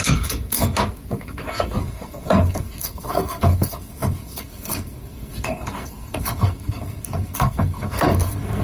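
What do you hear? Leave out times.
Congo African grey parrot chewing and tearing the cardboard of a tissue box with its beak: faint, irregular crunches and crackling clicks.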